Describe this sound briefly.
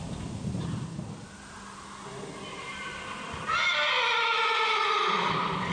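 A horse whinnying.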